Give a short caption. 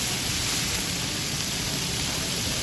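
Steady sizzling hiss of meat frying.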